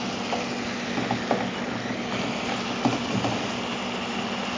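Empanada filling sizzling steadily in a skillet on the stove over a steady low hum, with a few light knocks against the pan.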